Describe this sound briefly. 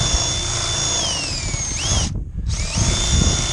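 Power-driven Malco corrugated metal shears cutting through a steel roof panel.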